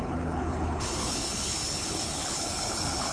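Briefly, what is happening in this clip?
Zurich city trams running on street track through a junction, a steady rumble of wheels and motors.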